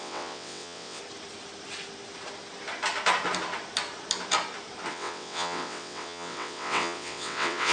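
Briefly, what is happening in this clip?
Clicks, taps and rattles of small metal parts as a lamp-holder bracket is fitted onto a metal reflector sheet and its screws are put in by hand, coming in bursts with short pauses between. A faint steady hum runs underneath.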